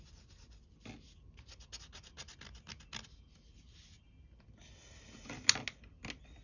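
A purple colouring stick rubbing back and forth on paper in quick scratchy strokes, busiest from about one and a half seconds in, stopping near the middle. A few sharp clicks follow, the loudest about five and a half seconds in.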